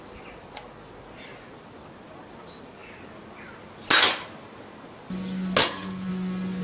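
Gamo Expomatic 2000 spring-piston break-barrel air rifle firing once about three and a half seconds in, a sharp crack with a short decaying tail. Near the end a second sharp crack, the pellet striking the paper target in its metal pellet trap, over a low steady hum. Faint bird chirps come before the shot.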